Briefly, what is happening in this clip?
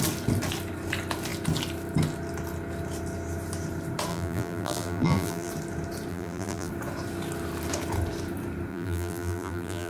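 Wire whisk beating thick carrot cake batter in a stainless steel bowl.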